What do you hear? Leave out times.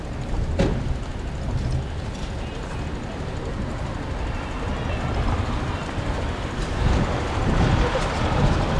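Wind rumbling on the microphone of a moving bike, mixed with road traffic noise.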